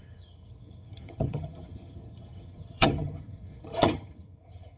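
Parts in the wire-feed compartment of a MIG welder knocking and clicking as they are handled by hand, likely the drive-roll tension arm and spool hub. There is a soft knock about one and a half seconds in, then two sharp loud clacks a second apart, at about three and four seconds.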